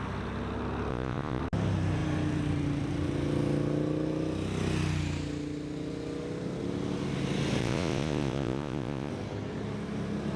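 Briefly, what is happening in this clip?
Motorcycle engines passing on a winding road, rising and falling in pitch as the riders shift and work the throttle through the bends. The sound cuts abruptly between several separate passes.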